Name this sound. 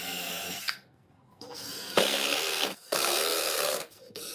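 drill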